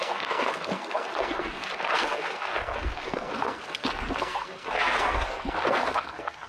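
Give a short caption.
River water splashing and lapping around a kayak: an uneven, surging hiss.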